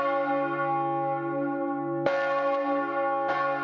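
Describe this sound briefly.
The large church bell of St. Michael's, the Michael bell cast in 1950 by Georg Hofweber of Regensburg, swinging and struck by its clapper, heard close up in the belfry.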